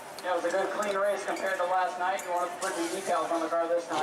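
Speech: a voice talking, in short phrases with brief pauses.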